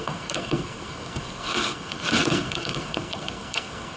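Small metallic clicks and ticks of a hex key backing the cap screws out of a LaRue Tactical LT150 mount's scope ring. The clicks are scattered, with a brief scrape and then a louder cluster of clicks about halfway through.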